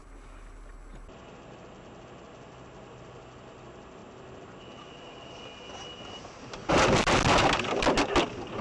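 Steady road noise heard through a dashcam, then, about seven seconds in, a car collision: a loud burst of crashing impacts lasting over a second, followed by a few smaller knocks.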